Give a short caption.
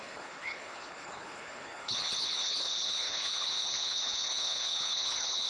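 Loud, steady chorus of jungle insects, several shrill tones held without a break.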